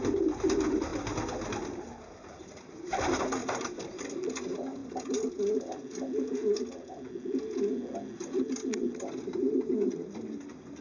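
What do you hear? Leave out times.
A flock of racing pigeons cooing inside their loft: many low, overlapping coos running continuously, with a few brief noisy rustles among them.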